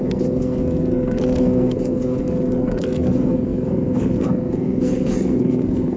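Boat engine running steadily with an even hum, and a few faint splashes of a hooked fish at the water's surface.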